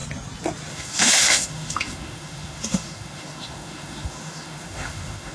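A bundle of dry sticks dropped onto stony ground: one brief crash and rustle of twigs about a second in. A few faint, short high chirps follow.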